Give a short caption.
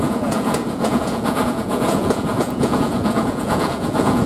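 Steam train running at speed, heard from an open carriage window: a steady rumble and clatter of the coaches' wheels on the track, with the LSWR S15 class 4-6-0 steam locomotive No 506 working ahead.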